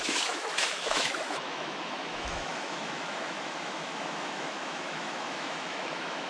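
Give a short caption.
A steady rush of surf and wind on the microphone.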